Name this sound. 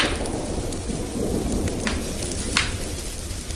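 fire and thunderstorm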